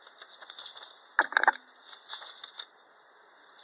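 Paper and plastic packaging rustling and crinkling as a cardboard box is unpacked by hand, with a brief louder burst of crackling about one and a half seconds in.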